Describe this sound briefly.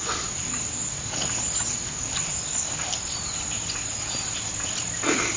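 Chihuahuas play-fighting, heard as scattered short scuffles and small sharp sounds.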